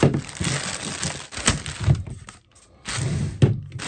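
Clear plastic bag crinkling as plastic figure pieces are handled, with a few sharp knocks of hard plastic on a table, the loudest about three and a half seconds in.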